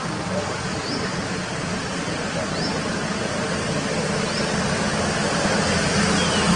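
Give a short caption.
Steady outdoor background noise.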